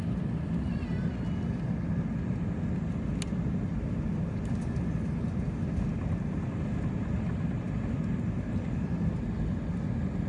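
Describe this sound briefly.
Steady low rumble of a jet airliner's engines and airframe, heard inside the cabin as the plane rolls on the runway.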